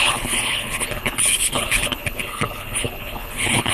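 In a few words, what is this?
handling noise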